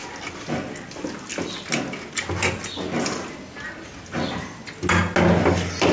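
Eating by hand from steel plates: fingers mixing rice and curry, chewing and lip smacks as small irregular clicks, with a few louder knocks a little past four and a half seconds in.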